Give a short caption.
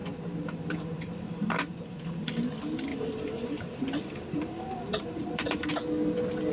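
Plastic clicks and snaps from the air filter housing's lid and clips being pressed and latched shut by hand.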